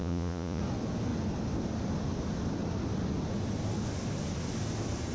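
Man-made waterfall pouring down rockwork: a steady, loud rush of falling water.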